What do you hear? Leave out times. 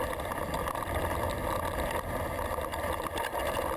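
A mountain bike rolling fast downhill over grass and gravel: wind rushing over the action camera's microphone with deep buffeting, tyre rumble, and a constant fine rattle of the bike over bumps.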